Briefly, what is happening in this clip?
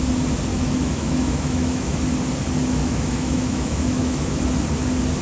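Interior noise of a Siemens S200 light-rail vehicle under way, heard inside the passenger cabin: a steady low rumble of the running gear with a low hum that comes and goes at a regular beat, and a faint high steady whine.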